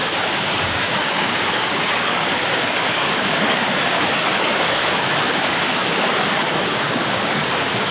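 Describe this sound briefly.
A rocky mountain stream rushing and splashing over boulders in small cascades: a loud, steady rush of water.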